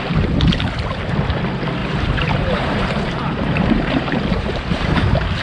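Wind buffeting the microphone in gusts, over small waves lapping against a concrete harbour wall.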